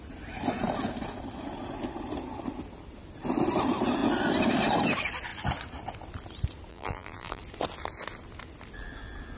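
Traxxas Rustler RC truck with a brushed electric motor, run in short throttle bursts on dirt and gravel: motor whine and spinning tyres, loudest about four and a half seconds in. It then goes quieter, with scattered light clicks and knocks as the truck scrabbles and tumbles on the bank.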